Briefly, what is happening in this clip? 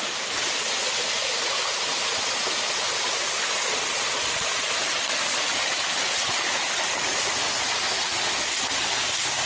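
Shallow woodland creek running and trickling over rocks, a steady rushing hiss, with a few short sharp clicks.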